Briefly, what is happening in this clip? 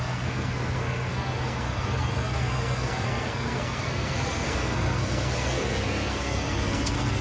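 Street traffic: cars and pickup trucks passing and idling, their engines giving a steady low rumble.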